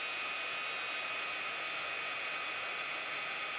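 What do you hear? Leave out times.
Craft heat gun blowing steadily: a constant rush of air with a steady fan whine, as it melts embossing powder on a foil-covered tag.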